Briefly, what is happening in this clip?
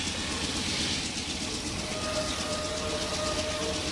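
Norfolk Southern freight train passing close by.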